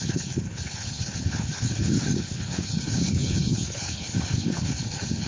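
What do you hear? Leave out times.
Aerosol cleaner spray hissing as it is sprayed through a straw onto a diesel tandem pump to clean it. Uneven low rustling of hands handling the pump and can runs alongside, with a few light clicks.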